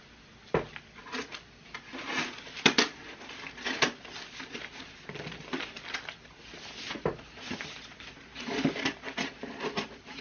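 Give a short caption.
A cardboard shipping box being cut open and handled: packing tape being cut, with an irregular string of knocks, taps and scrapes of cardboard.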